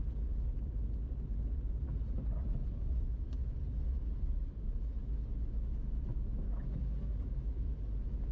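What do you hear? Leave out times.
Car driving, heard from inside the cabin: a steady low rumble of engine and tyres.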